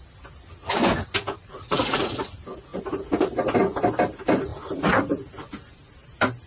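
Irregular light clicks, taps and scrapes of hand work with a screwdriver and wires, disconnecting the headlight and blackout-light wiring connections.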